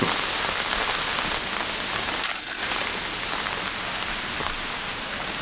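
Metal chains of a disc golf basket jingling briefly about two seconds in as a putted disc strikes them, over a steady hiss of rain.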